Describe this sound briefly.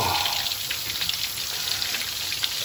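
Flour-coated chicken pieces deep-frying in hot oil in a wok: a steady crackling sizzle of many fine pops.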